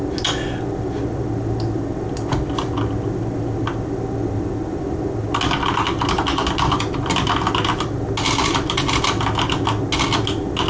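Typing on a computer keyboard: a few scattered key clicks, then quick runs of typing from about five and a half seconds in.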